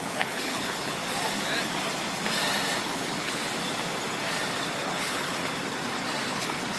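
Steady outdoor traffic noise as a continuous hiss, picked up by a phone's microphone, with faint indistinct voices.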